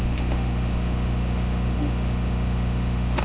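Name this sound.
shears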